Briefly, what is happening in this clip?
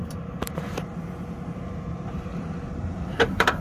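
Tractor diesel engine running steadily while towing.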